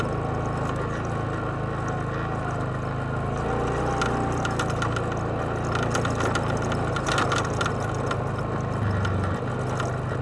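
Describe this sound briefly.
ATV engine running steadily at low revs on a downhill trail ride.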